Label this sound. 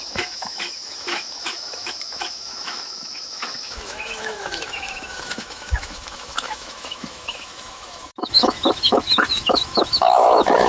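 chicken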